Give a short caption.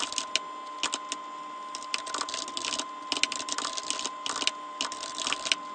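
Computer keyboard being typed on in quick bursts of clicking keystrokes.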